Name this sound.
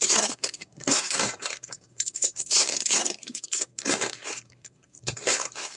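plastic wrapper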